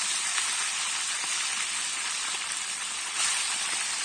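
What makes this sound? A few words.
frying fish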